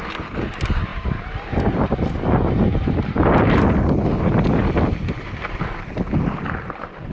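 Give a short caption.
Wind rushing over the microphone as an electric mountain bike rides fast down rough dirt singletrack. The noise rises and falls with speed, and tyre noise on the dirt and rocks runs through it, along with frequent short rattles and knocks as the bike goes over bumps.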